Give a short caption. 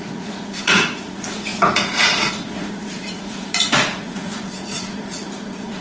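A plate and a round metal pan clattering as they are handled and set down: several separate knocks and clinks.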